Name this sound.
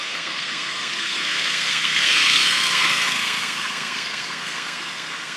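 ambient noise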